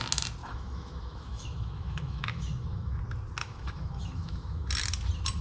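Small metal hand tools, a socket and ratchet wrench, clinking and tapping against a concrete floor as they are handled. There are scattered sharp clicks, with a cluster just after the start and another about five seconds in, over a steady low rumble.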